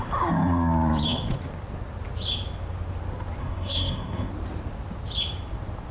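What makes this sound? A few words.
horse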